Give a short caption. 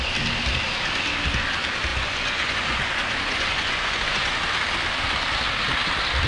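HO scale model train wheels rolling on KATO Unitrack, making a steady rushing rattle with irregular small knocks as the wheels cross rail joints.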